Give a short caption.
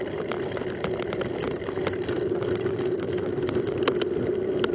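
Wind rushing over a bike-mounted action camera, heard as a steady noise with a constant hum, while the mountain bike rattles and knocks with many small clicks over a rough grass track.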